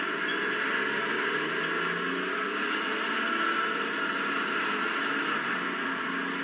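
Road traffic on a city street: cars and a van driving past, a steady mix of engine and tyre noise.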